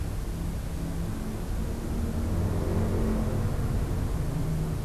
Soundscapes > Indoors
Large Room Daytime Ambience
A spacious daytime room ambience recorded in Tbilisi, featuring distant city traffic, subtle wooden floor clicks, and the characteristic soundscape of a Georgian courtyard. Natural, airy, and lightly urban. If you’d like to support my work, you can get all my ambience recordings in one pack on a pay-what-you-want basis (starting from just $1). Your support helps me continue creating both free and commercial sound libraries! 🔹 What’s included?
room, city, traffic